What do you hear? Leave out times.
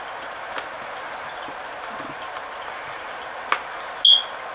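Small scattered clicks and taps of a hex driver and screws as a carbon fiber quadcopter frame's top plate is screwed onto its standoffs, over a steady background hiss.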